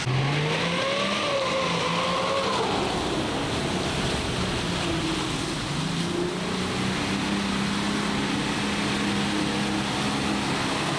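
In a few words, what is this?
car engine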